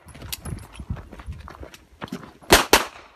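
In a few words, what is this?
pistol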